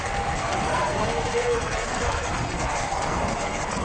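Many voices calling and shouting at once from spectators and players at an outdoor football game, overlapping so that no clear words come through.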